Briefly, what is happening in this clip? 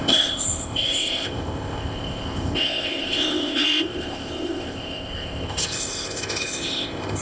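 Busy city road traffic: a steady rumble of engines and tyres.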